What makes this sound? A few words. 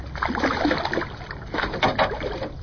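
fish splashing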